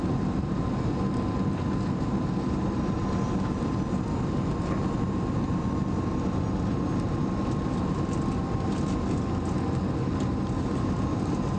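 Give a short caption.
Steady in-cabin noise of an Airbus A330 on final approach, heard from a window seat beside the wing-mounted turbofan engine: engine and airflow noise, deep and even, with a faint steady whine above it.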